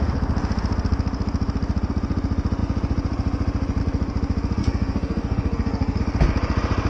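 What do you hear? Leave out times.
Honda XR650L single-cylinder four-stroke motorcycle engine under way on a dirt road, with heavy wind noise on the microphone.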